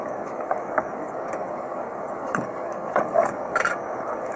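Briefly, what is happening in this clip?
A series of light, sharp clicks and knocks at irregular intervals over a steady hiss.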